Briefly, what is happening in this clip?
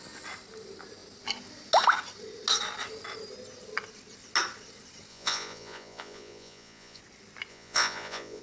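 A metal spoon scraping and knocking against a pan and a steel plate as ghee-fried cashews are scooped out onto the plate: scattered sharp clinks and taps.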